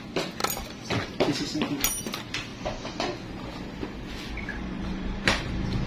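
Small metal clicks and taps of steel nail nippers and a pointed nail probe working at a toenail, with a sharper click near the end. A steady low hum comes in about four and a half seconds in.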